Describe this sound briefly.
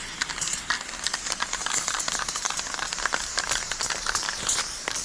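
Aerosol spray paint can hissing as paint is sprayed onto a concrete wall.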